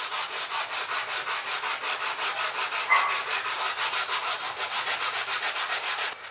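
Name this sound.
sandpaper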